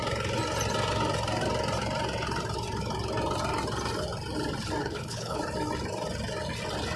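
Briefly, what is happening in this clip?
Two small three-cylinder diesel tractor engines, a Mahindra 275 DI XP Plus and a Massey Ferguson 1035 DI, running steadily at about 1000 rpm while the tractors are driven in reverse.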